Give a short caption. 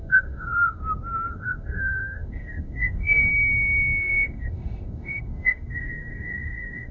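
A person whistling a slow tune alone: long held notes joined by short slides up and down.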